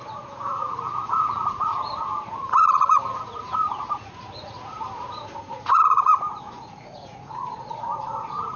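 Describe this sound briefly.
Zebra dove (perkutut) cooing.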